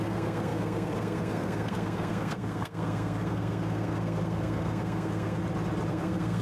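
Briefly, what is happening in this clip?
Pitts biplane's piston engine and propeller running at low power on the ground, heard from the open cockpit.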